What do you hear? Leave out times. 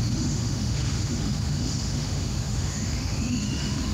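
Outdoor background.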